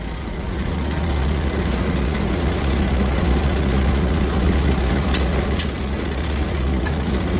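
Steady low hum over a constant background rumble, with two light clicks about five seconds in as multimeter test leads and wires are handled and twisted together.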